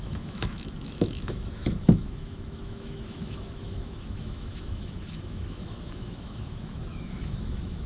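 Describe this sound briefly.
Fishing reel being cranked against a hooked fish's pull.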